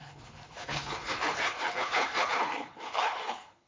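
Chef's knife sawing back and forth through a whole aubergine on a plastic cutting board, a quick run of scraping strokes that stops near the end.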